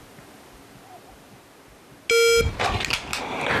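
The MantisX shot-timer app gives a single short start beep about two seconds in, after a wait with only room tone. A quick run of clicks and rustles follows as the pistol is drawn from the holster and dry-fired at the target.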